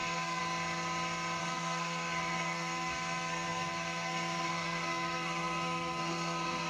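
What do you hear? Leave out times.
Electric planer motor running at speed with no wood being cut, a steady hum.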